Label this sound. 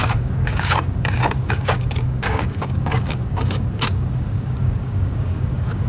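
scraping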